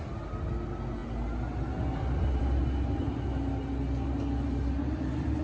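Waste Management Amrep automated side-loader garbage truck, running on natural gas, pulling away: a steady low engine rumble whose note climbs slightly about one and a half seconds in as it accelerates.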